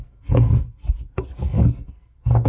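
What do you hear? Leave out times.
A small hand file rasping a wooden block in repeated scraping strokes.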